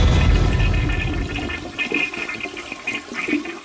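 A rushing, water-like noise that fades away over the first second or two, leaving only faint scattered rustles.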